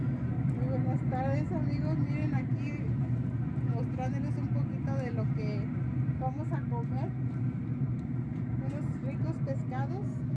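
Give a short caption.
A steady, loud low mechanical hum with several held tones.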